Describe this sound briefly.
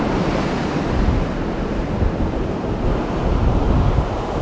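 Ocean surf washing onto the shore, with wind buffeting the microphone in a low, uneven rumble.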